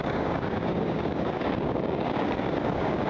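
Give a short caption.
Steady rush of freefall wind buffeting a helmet-mounted camera's microphone during wingsuit flight.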